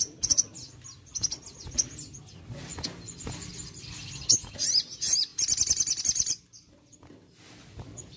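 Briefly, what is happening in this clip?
Little spiderhunter (sogon) calling.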